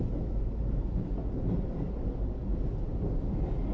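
Interior running sound of a Keio 8000 series electric train car: a steady rumble of wheels on rail. Faint steady high tones join near the end, and a short louder thump comes right at the end.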